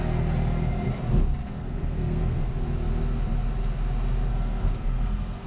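Engine of a heavy land-clearing machine running steadily with a deep, even note, with one brief louder knock about one and a half seconds in.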